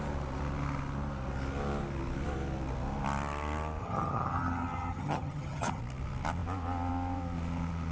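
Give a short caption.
BMW R1200 GS Adventure's boxer-twin engine pulling under way.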